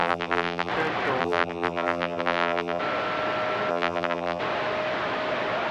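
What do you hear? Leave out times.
Widebanded Cobra 2000 base-station CB radio receiving skip on channel 28: loud static hiss with faint, garbled overlapping voices of distant stations. Steady whistling tones from clashing carriers come and go.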